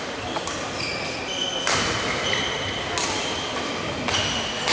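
Badminton rally in an echoing sports hall: rackets striking the shuttlecock several times about a second apart, with shoes squeaking on the court floor between shots.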